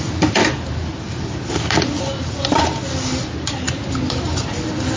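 Close handling noises: three sharp clicks about a second apart as a small sanding band is worked onto a nail-drill mandrel and a paper card is handled.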